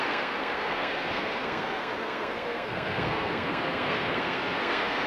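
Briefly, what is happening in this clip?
Sea surf washing onto a beach in a steady rushing wash, with wind buffeting the microphone in irregular gusts.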